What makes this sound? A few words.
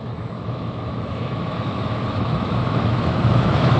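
engine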